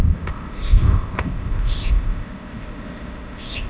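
A bird calling twice, short falling chirps about a second and a half apart, over a low rumble that is loudest at the very start.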